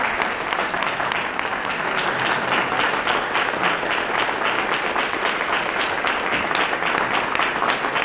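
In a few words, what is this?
applause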